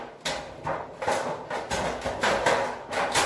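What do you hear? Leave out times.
Hand tin snips cutting across a corrugated metal roofing sheet.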